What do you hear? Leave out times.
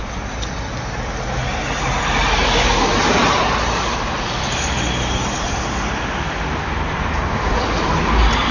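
Road traffic on a busy street.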